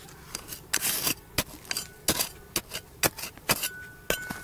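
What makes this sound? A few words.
digging tool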